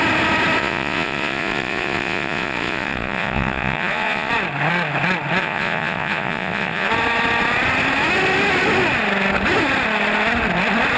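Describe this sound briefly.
HPI Savage X SS Nitro RC truck's small two-stroke nitro engine running close up, revving up and down as the truck drives.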